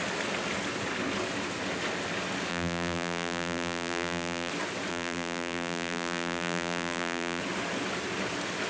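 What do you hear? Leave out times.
Steady splashing rush of water from a pool's three spillway waterfalls pouring over a raised wall into the pool.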